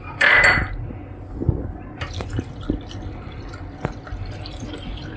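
Water poured from a steel tumbler into a steel bowl of washed rice and grated coconut, with a metallic clink of the spoon against the bowl about half a second in and a few light taps after it.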